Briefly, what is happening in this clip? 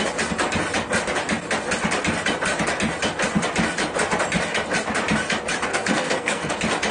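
Homemade mini yerba-mate stamp mill running, pounding erva: a row of wooden stamps, lifted by cams on a belt-driven shaft and dropped into the trough.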